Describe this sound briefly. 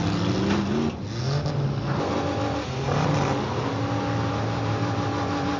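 Demolition derby cars' engines revving and running, their pitch rising and falling.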